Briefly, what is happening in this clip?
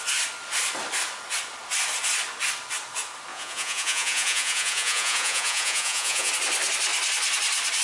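Bristle paintbrush scrubbed rapidly back and forth over a wooden mirror frame, working in a liquid finish.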